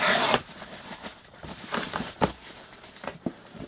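Cardboard box flaps being pulled open, with a loud scraping rustle at the start, then softer rubbing of cardboard and a few light knocks.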